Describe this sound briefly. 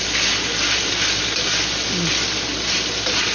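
Thin slices of beef and onion sizzling in oil in a stainless steel wok, stirred with a metal spoon that clicks against the pan a few times.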